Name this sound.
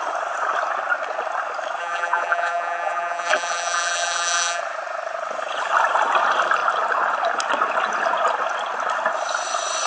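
scuba regulator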